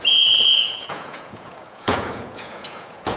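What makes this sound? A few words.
whistle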